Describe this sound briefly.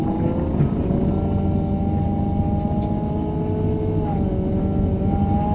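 2014 MAN Lion's City CNG city bus heard from inside while under way: its natural-gas straight-six engine and ZF Ecolife six-speed automatic gearbox whine rising in pitch as the bus accelerates.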